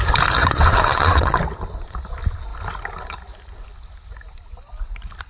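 Seawater splashing and sloshing, loudest for the first second and a half and then dying down to a low wash.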